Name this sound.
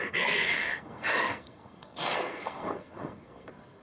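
sigh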